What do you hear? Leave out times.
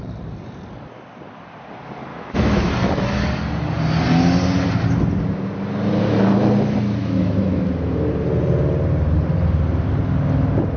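Several performance cars leaving one after another, their engines revving up and accelerating hard as they pass, in separate clips joined by abrupt cuts.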